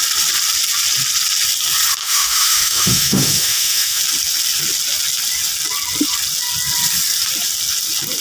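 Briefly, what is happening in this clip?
Freshly added sliced onions sizzling in hot oil in a karahi.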